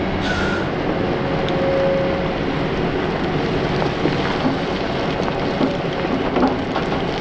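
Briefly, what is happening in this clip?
Hitachi Zaxis 470 LCH excavator's diesel engine running under load while it digs and loads dirt, with repeated knocks and rattles of soil and stones.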